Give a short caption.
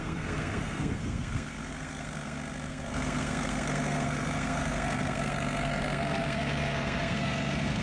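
John Deere 2850 tractor's diesel engine running steadily as it pulls an offset disc harrow through a grass field. Its note and loudness change abruptly several times as the shots change.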